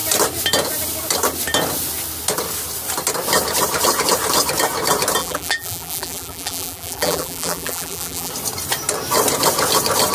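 Metal ladle clanking and scraping against a steel wok as vegetable noodles are tossed and stir-fried, in irregular strokes.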